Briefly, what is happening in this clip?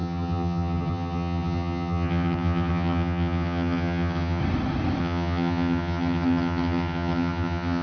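Yanmar 850 rice combine harvester running steadily as it cuts rice: a low, even engine drone.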